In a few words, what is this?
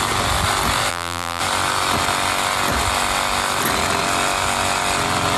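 reciprocating saw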